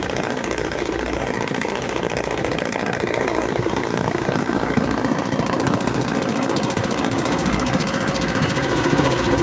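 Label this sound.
diesel engine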